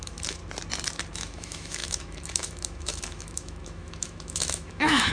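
Plastic candy-bar wrapper crinkling and crackling in the hands as it is handled. About four and a half seconds in, a brief, louder breathy vocal sound cuts across it.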